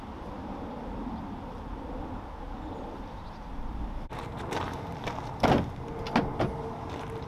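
Steady wind rumble on the microphone, then a few sharp knocks and handling noises as shot rabbits are laid on a pickup truck's plastic-lined tailgate, the loudest knock about three quarters of the way through.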